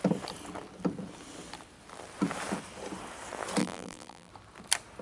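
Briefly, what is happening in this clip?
Scattered knocks and clunks of a person moving about and handling gear in a small boat, about nine at irregular intervals.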